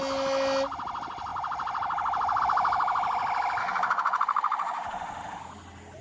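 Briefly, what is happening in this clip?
Fire apparatus sirens on an emergency run.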